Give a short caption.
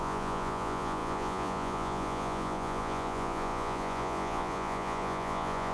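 1998 Ford F-Series water truck's engine idling steadily, heard from inside the cab.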